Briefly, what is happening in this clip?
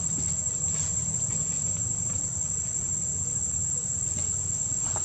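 Steady, high-pitched insect drone that holds one pitch, over a low steady rumble, with a few faint ticks.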